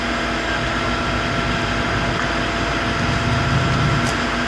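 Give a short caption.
Tow truck engine running steadily while its winch cable drags a car up a riverbank.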